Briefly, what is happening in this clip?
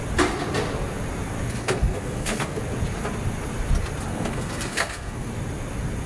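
Steady machine-shop background noise with about five sharp metallic clicks spread through it.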